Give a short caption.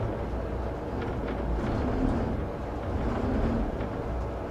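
Volvo Penta IPS500 diesel engines running at low revs in reverse under joystick control, a steady low hum heard from inside the helm.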